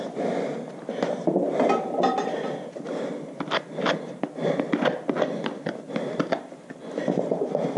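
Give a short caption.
Farrier's rasp filing a horse's hoof wall in repeated scraping strokes, bevelling the outside edge of the freshly trimmed hoof.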